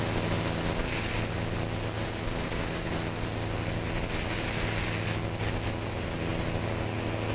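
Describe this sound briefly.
Propeller aircraft engine droning steadily in flight after take-off, over a constant hiss of rushing air.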